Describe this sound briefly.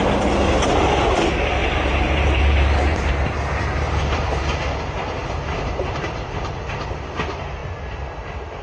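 A set of four coupled MÁV Bzmot diesel railcars approaches and passes close by. The diesel engines hum and the wheels clack over the rail joints.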